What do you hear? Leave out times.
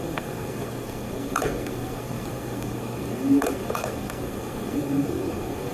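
Computer mouse button clicks while opening a file.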